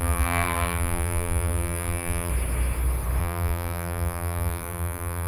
華源村, Taimali Township - rest area
Roadside rest area, Traffic Sound, Sound waves, Train traveling through